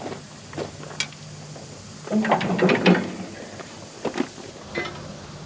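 Metal clicks and clinks of a hand wrench turning an adjustment bolt on a Wood-Mizer LT15 sawmill's blade guide arm while the arm is being levelled. There are scattered single clicks, with a busier run of clicking a little before halfway.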